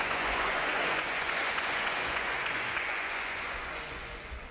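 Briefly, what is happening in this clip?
A small crowd of spectators clapping and cheering after a point in a table tennis match.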